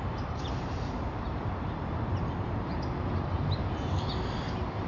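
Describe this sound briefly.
Outdoor background ambience: a steady low rumble with a few faint, brief high chirps scattered through it.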